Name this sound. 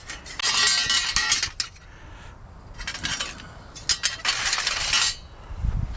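scrap metal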